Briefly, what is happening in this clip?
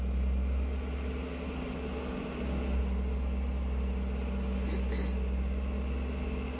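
Engine and road noise of a moving car heard from inside the cabin, with a heavy low rumble underneath.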